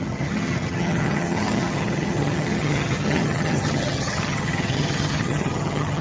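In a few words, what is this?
vehicle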